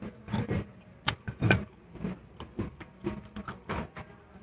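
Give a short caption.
A person biting into fried chicken and chewing it, an irregular run of sharp wet mouth clicks and smacks.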